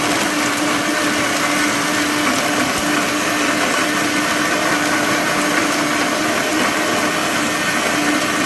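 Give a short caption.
High-power countertop blender running at full speed, pureeing soaked dates in water into a thick juice.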